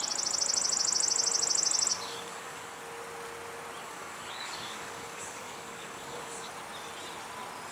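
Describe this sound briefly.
Outdoor ambience of scattered bird chirps over a steady hum of distant traffic.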